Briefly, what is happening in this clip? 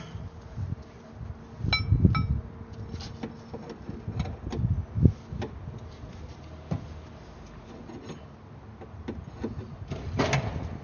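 Irregular metallic clinks and knocks from a car jack and tools being worked under a car.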